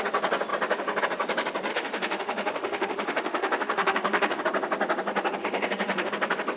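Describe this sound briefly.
Narrow-gauge steam locomotive passing with a train of coaches: a fast run of chuffing exhaust beats.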